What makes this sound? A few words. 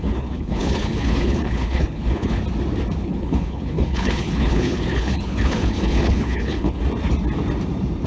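electric train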